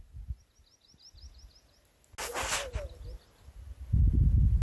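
A small bird's quick series of about eight high chirps, then wind on the microphone: a short hiss about two seconds in and heavier low rumbling near the end.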